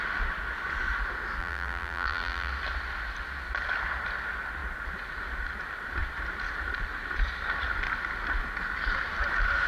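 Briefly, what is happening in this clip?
Ice skate blades scraping and gliding over rink ice, heard from a camera worn by a skating player, with low wind rumble on the microphone. A few sharp knocks of hockey sticks or puck cut through.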